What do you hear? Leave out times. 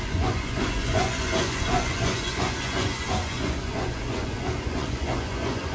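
Austerity 0-6-0 steam locomotive pulling away.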